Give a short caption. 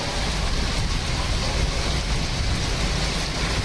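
Heavy rain mixed with hail falling steadily onto a concrete rooftop terrace, a constant even downpour.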